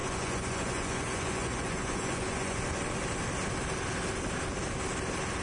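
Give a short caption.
A ferry's engine running steadily with a constant hum, under the loud rushing of water churned along the hull.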